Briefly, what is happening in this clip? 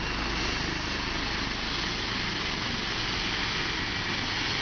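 Helicopter running close by: a steady, loud rush of rotor and engine noise with a thin, steady high whine on top.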